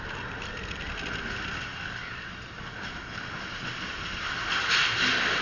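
Roller coaster train running along its steel track: a steady low rumble and clatter of the wheels, rising to a louder hissing rush about four and a half seconds in.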